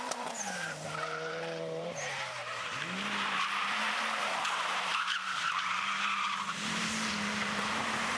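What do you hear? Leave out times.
Drift cars sliding through a corner one after another, tyres squealing and screeching while the engines rev up and down hard, the engine pitch repeatedly rising and dropping.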